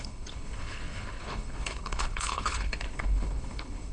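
Cooked crab being pulled apart by hand: a run of small cracks and clicks as the shell and leg joints break, thickest about two seconds in.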